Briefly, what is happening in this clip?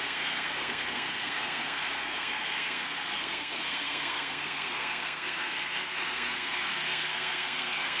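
Small engine driving a mini corn sheller, running steadily under load as corn cobs are fed through, with a dense continuous noise from the threshing.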